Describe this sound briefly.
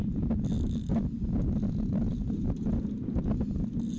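Steady low rumble aboard a small fishing boat, broken by scattered knocks and clicks and short bursts of hiss.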